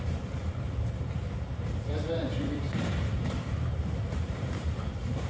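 One sharp smack of a padded boxing glove landing a punch about two and a half seconds in, over a steady low rumble.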